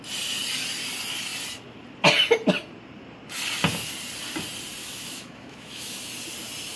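Aerosol cooking-oil spray can hissing in three bursts of one to two seconds each as it coats a baking dish.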